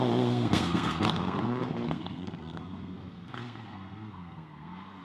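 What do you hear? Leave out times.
Mitsubishi Lancer Evolution X rally car's turbocharged four-cylinder engine at full throttle.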